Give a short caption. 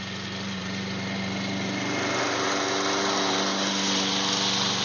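Yardmax 201cc walk-behind lawn mower engine starting up and running at a steady speed while it cuts grass. It grows louder and fainter as the mower is pushed nearer and farther away.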